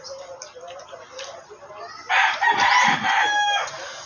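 A rooster crows once, starting about two seconds in. The crow lasts about a second and a half, rough at first and ending on a held note.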